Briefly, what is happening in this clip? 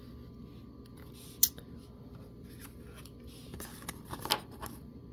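Tarot cards being slid and picked out of a face-down spread on a table.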